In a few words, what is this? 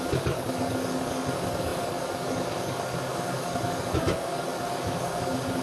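machine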